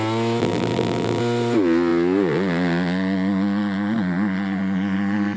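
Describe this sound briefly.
KTM motocross bike engine riding the track.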